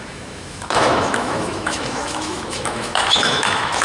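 Table tennis rally: the ball clicking sharply off the bats and the table in quick alternation, starting about a second in. A brief high squeak about three seconds in.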